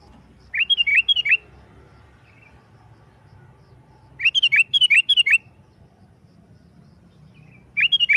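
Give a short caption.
Sooty-headed bulbul singing.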